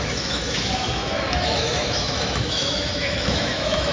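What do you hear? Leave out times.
Echoing din of a large gym hall: indistinct voices, with basketballs bouncing on the hardwood floor.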